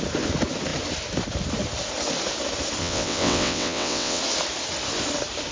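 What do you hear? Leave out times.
Wind rushing over a phone microphone while riding downhill, mixed with the hiss and scrape of snowboard edges carving through groomed snow, swelling and fading with the turns.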